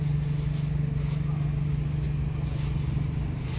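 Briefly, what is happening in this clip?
Engines of a queue of small convertible sports cars idling and creeping forward at walking pace, a steady low hum.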